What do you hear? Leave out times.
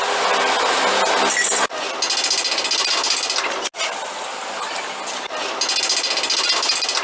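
Mechanical clicking and rattling over a steady hum.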